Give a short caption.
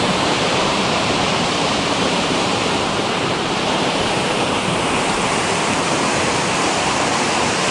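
Copperas Falls, a narrow waterfall, pouring into a pool with a steady rush of falling water.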